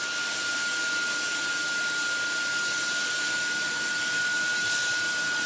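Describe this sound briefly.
Forge running with a steady rushing hiss and a thin, steady high whine.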